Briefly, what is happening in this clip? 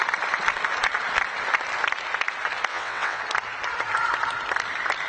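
Arena audience applauding after a point in a table tennis match.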